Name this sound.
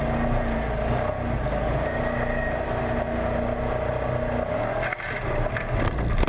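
car engine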